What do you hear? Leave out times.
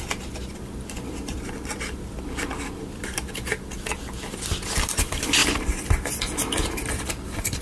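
Laser-cut plywood model-kit pieces being handled and pressed together: scattered small clicks, taps and light scraping of wood on wood as parts are fitted, over a faint steady hum.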